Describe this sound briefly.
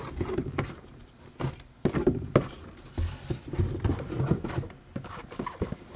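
Small cardboard card boxes being slid across and set down on a wooden desk: scattered knocks and scrapes at an uneven pace.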